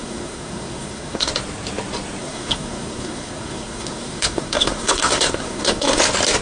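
Light clicks and rattles of hard plastic parts being handled and set down on a workbench: a few about one and a half seconds in, then a busy cluster from about four and a half seconds in that stops before the end.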